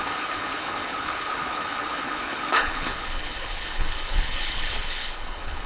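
Cast iron propane camp burner running under a kettle: an uneven low rumble with hiss from the flame, starting suddenly with a click about two and a half seconds in. Before it, a steady hiss with a faint high tone.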